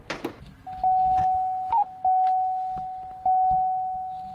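2004 Chevrolet Silverado's cab warning chime dinging over and over, about once every 1.2 seconds, a single tone that rings and fades each time, with the cab door open and the ignition switched on. A couple of sharp knocks near the start.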